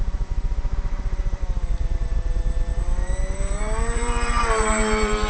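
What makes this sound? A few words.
RC plane motor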